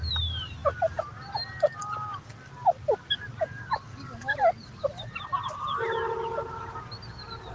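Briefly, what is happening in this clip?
Grey francolin foraging: a faint, busy patter of short soft chirps and clicks as it pecks at the soil.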